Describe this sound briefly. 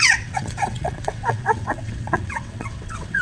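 Twelve-day-old Wolfsspitz (keeshond) puppies whimpering and squeaking: runs of short, high calls in three bouts, with pauses between.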